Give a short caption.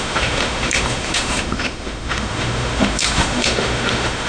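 A person chewing carne asada tacos on corn tortillas topped with onion and cilantro, close to the microphone: a run of irregular small clicks and crunches.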